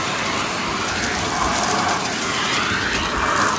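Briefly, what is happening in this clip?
Vacuum cleaner running through a hose and crevice tool, sucking small debris off carpeted stairs. A steady rush of air wavers in pitch as the nozzle moves over the carpet, with crackling as bits are pulled up the hose.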